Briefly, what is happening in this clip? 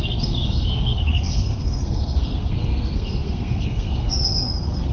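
Songbirds singing.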